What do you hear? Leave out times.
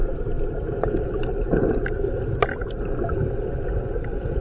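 Muffled underwater sound picked up by a submerged camera.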